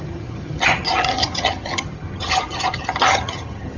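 Ghee being put onto the hot ridged plate of an electric sandwich grill: a sharp click about a second in, then a string of short scraping and clattering sounds.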